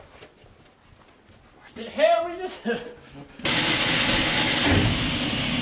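A shower's water spray comes in suddenly about three and a half seconds in and runs as a loud, steady hiss, easing slightly after about a second.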